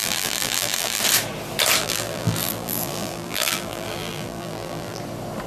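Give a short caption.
Camera shutter firing in rapid bursts.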